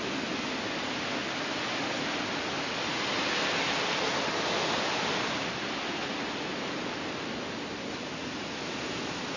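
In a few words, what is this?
ocean waves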